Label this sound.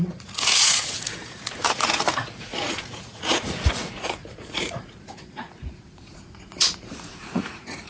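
toast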